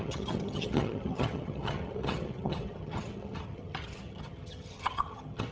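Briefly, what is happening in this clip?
Hard clear ice cubes being chewed and crushed between the teeth.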